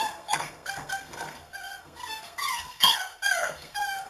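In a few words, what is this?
puppy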